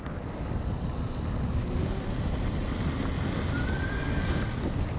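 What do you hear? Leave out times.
Wind rushing hard over the microphone of a camera on a bicycle coasting fast downhill on asphalt.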